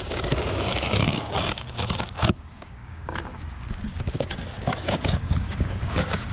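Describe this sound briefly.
Cardboard shipping box being opened: packing tape cut and torn, the flaps scraping and rustling as they are pulled back.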